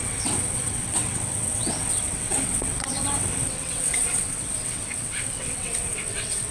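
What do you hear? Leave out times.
Steady, high-pitched insect drone of crickets or cicadas, with a few sharp clicks scattered through it.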